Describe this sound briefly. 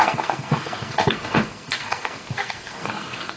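Irregular plastic clicks and knocks as the casing of a Philips D6280 cassette recorder is handled and prised open.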